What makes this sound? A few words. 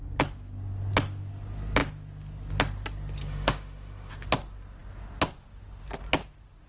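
hammer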